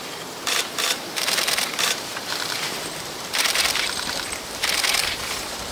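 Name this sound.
camera shutter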